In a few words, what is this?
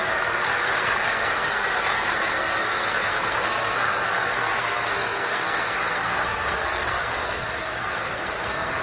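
truck engine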